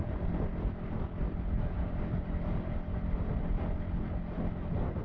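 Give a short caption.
Yamaha XSR155's 155 cc single-cylinder engine running as the motorcycle rides along.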